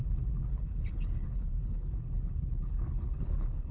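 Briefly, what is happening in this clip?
Opel Meriva 1.4 (90 HP) four-cylinder petrol engine and road rumble while driving, a steady low drone.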